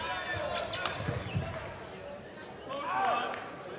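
Hall ambience in a large badminton hall between rallies: voices, with a few sharp knocks and short squeaky glides from play on the neighbouring courts.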